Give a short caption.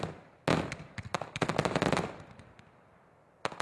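Aerial fireworks display: a steady string of sharp bangs at irregular spacing as shells and comets burst overhead.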